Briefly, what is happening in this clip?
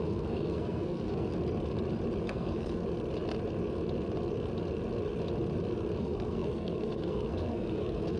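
Steady wind rumble on a handlebar-mounted action camera's microphone as the road bike rides at about 20 km/h.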